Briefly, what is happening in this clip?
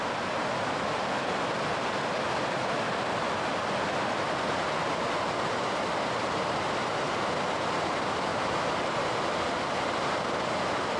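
Rushing river water running over rapids, a steady wash of noise.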